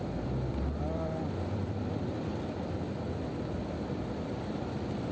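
Heavy rain on a moving car, heard from inside the cabin: a steady hiss of rain and tyre spray over the low hum of the car's engine.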